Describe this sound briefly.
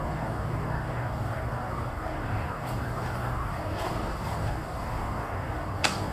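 A disc golf drive: a few faint footfalls of the run-up.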